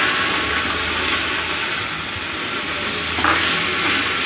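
Chopped garlic hitting hot cooking oil in a frying pan and sizzling steadily as it fries for a tempering (baghar), the sizzle starting suddenly as the garlic goes in. It is stirred with a spatula, which knocks against the pan once about three and a half seconds in.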